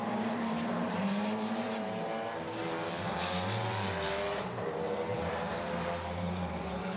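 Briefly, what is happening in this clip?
Renault 5 GT Turbo's tuned 1.4-litre turbocharged four-cylinder engine, pushed to about 220 hp, at racing speed on a circuit. It revs up and drops back again and again as it runs through the gears, heard from trackside.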